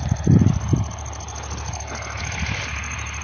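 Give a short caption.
A steady high-pitched insect trill, with low thumps on the microphone.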